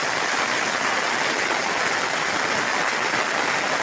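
Steady rain falling on open ground, an even hiss with no let-up.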